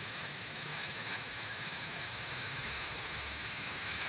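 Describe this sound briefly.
3 kW fiber laser cutting thin sheet metal: a steady hiss of the assist-gas jet from the cutting head as it cuts.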